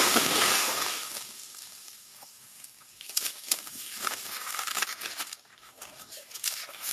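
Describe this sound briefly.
A person falling from a tree into shallow creek water.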